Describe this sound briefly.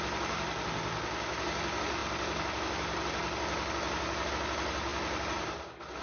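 Electric domestic sewing machine stitching a fabric bag's side seam in stops and starts.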